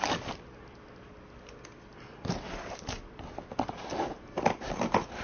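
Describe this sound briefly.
Cardboard box being worked open by hand: the flaps scrape, rustle and crackle, with sharp clicks as the cardboard is bent.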